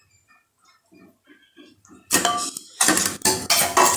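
Steel kitchen utensils clinking and clattering. After about two seconds of near quiet with a few faint taps, there is a quick run of five or so sharp metallic knocks with a brief ring, like a spoon and steel bowls being handled while spices are added to a marinade.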